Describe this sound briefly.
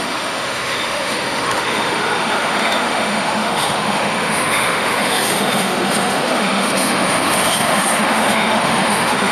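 Märklin HO-scale model train running along its track, heard from on board: a steady whir of wheels and motor with scattered light clicks.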